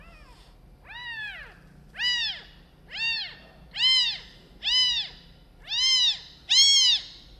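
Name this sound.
kitten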